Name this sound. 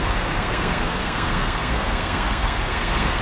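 train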